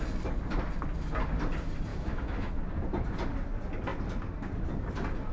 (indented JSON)
{
  "title": "Old Wooden Escalator - Macys New York, USA",
  "date": "2019-07-03 10:47:00",
  "description": "Old wooden escalator. Recorded with a Sound Devices Mix Pre and 2 Beyer Lavaliers.",
  "latitude": "40.75",
  "longitude": "-73.99",
  "altitude": "17",
  "timezone": "America/New_York"
}